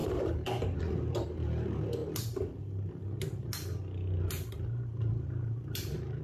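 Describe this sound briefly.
Two Beyblade spinning tops whirring in a plastic Beyblade stadium, with a steady low hum and sharp clacks at irregular intervals, about a dozen times, as they knock into each other in battle.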